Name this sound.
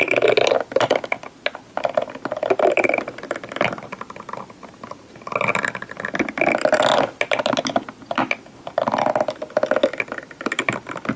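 metal rods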